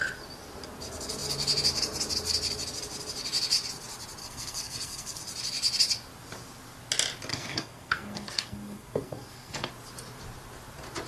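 Small paintbrush scratching across the plastic tail fin of a model kit as decal-setting solution is brushed on: a dry, scratchy rasp for about five seconds. A few light clicks and taps of handling follow.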